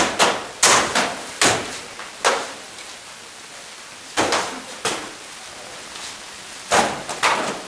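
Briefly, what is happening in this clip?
Rattan sword blows cracking against shields and armour in SCA heavy combat.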